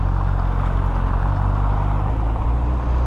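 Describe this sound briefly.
Motorcycle engine running while riding along.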